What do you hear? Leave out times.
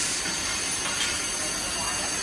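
Solar panel assembly line machinery running: a steady mechanical din from conveyors and automated handling equipment.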